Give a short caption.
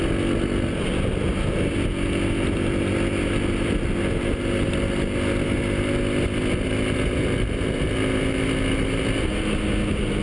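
Yamaha XTZ-125's single-cylinder four-stroke engine running under way.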